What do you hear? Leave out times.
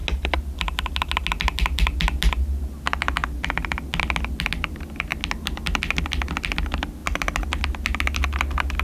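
Continuous fast typing on a mechanical keyboard: lubed and filmed Gateron Ink Black V2 linear switches in a KBD67 Lite R3 polycarbonate case with a PC plate and PBT keycaps. A dense run of keystroke clacks, broken by a few short pauses.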